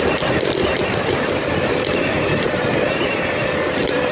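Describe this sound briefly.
Bike rolling over stone paving, with wind noise on the microphone and scattered light rattling clicks.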